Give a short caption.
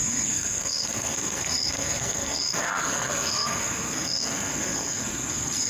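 Insects trilling in one steady, high-pitched band.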